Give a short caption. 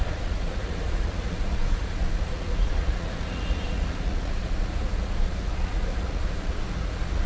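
Steady low electrical hum with hiss: background noise of the narration microphone.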